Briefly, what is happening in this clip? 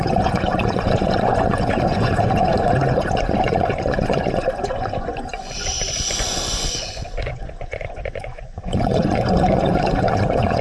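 Scuba diver breathing underwater through an open-circuit regulator.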